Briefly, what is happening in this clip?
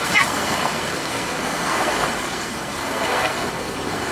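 Ocean surf washing in and out in slow swells, with short high bird chirps now and then.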